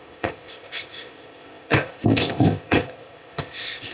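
Plastic clicks and knocks as a hand handles the loose strobe unit of a Simplex fire-alarm appliance: a single click about half a second in, another near two seconds, then a quick run of about four clicks, and a soft rub near the end.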